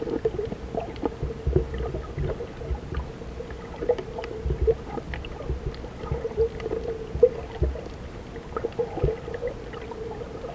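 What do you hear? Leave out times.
Muffled underwater sound from a snorkeling camera: low water rumble and movement, with a steady hum and many small scattered clicks.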